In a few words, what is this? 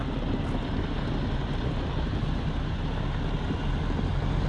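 truck engine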